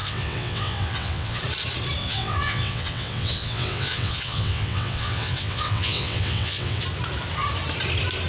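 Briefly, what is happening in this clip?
Small birds chirping in short, repeated calls over scattered sharp clicks and cracks from a knife hacking at and prying a nipa palm fruit cluster off its tough stem.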